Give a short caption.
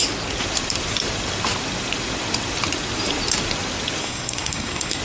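Scattered faint clicks and ticks of test leads and a component being handled while an LED is hooked up to the tester.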